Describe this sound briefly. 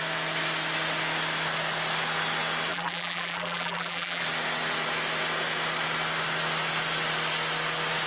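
Handheld electric belt sander running continuously as it sands along the curved edge of a long wooden piece: a steady motor whine over the hiss of the abrasive belt on wood.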